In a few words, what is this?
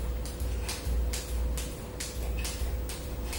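skipping rope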